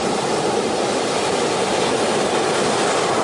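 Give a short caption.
Sea waves breaking and washing up a shore.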